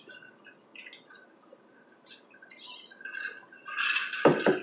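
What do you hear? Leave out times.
Drink sipped through a plastic straw: a string of short, squeaky sucking slurps.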